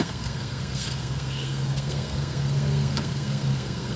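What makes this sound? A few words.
engine valves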